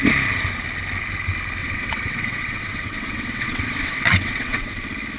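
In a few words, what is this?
motorcycle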